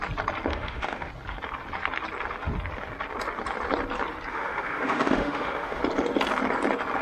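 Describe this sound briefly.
E-mountain bike rolling over a rough stony and grassy singletrack: uneven tyre noise that swells and fades, with frequent short clattering clicks from the bike.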